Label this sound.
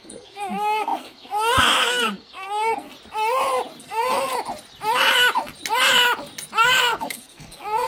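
baby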